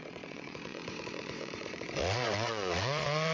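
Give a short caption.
Stihl MS 382 two-stroke chainsaw ripping lengthwise along a log at full throttle.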